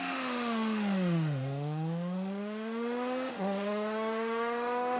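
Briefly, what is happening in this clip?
Yamaha MT-09 inline-three engine accelerating hard from a standing start, its pitch climbing through the revs.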